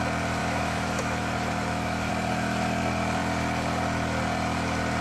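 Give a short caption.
Small engine of a portable abrasive-disc rail-cutting saw running at a steady speed. The cutting wheel is not yet in the rail.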